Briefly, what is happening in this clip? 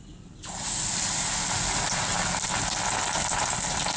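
Battered vegetable fritters sizzling and crackling in hot oil in a wok.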